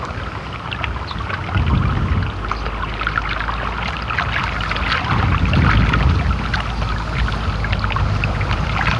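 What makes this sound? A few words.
water waves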